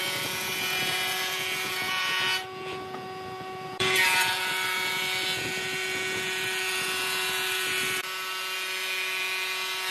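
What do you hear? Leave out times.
Electric wood planer running, a steady whine over the rough noise of boards being planed, with chips flying off the cutterhead.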